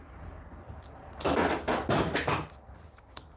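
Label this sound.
plastic container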